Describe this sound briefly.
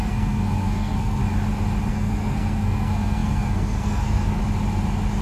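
Steady running drone of a 2011 Suzuki SX4's 2.0-litre engine idling with the climate-control blower on, heard from inside the cabin.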